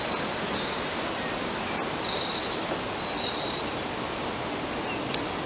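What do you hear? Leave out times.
Woodland ambience: a steady background hiss, with small birds calling now and then in short high chirps and trills above it.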